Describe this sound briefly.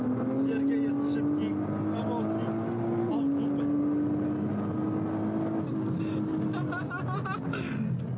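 Nissan GT-R's twin-turbo V6 under hard acceleration, heard from inside the cabin.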